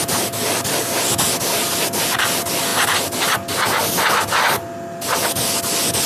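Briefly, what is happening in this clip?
Compressed-air spray gun hissing as it sprays paint onto a sheet-metal fuel tank, in many short irregular passes.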